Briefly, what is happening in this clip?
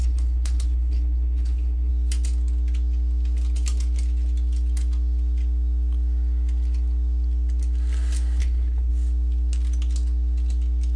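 Computer keyboard typing.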